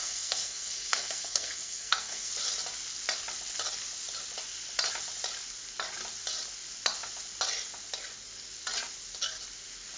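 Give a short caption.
Chopped onion and whole spices sizzling in hot oil in a metal kadhai, stirred with a steel ladle that clinks and scrapes against the pan at irregular moments over a steady frying hiss.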